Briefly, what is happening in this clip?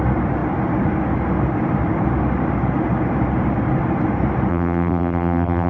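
Steady cabin noise of a Boeing 757-200 in flight, heard from a window seat beside the wing-mounted turbofan engine: the engine's even drone and rushing airflow, over a steady low hum.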